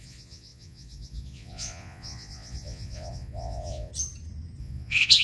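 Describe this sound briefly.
Caged flamboyan songbird giving a chattering call: three long bursts of a fast, buzzy rattling trill, loud and even, with a few short falling chirps and single notes between them. A faint, steady high-pitched tone runs under it.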